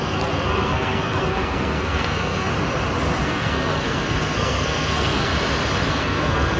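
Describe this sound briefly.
Twin-engine jet airliner's engines running as it moves along the runway for takeoff.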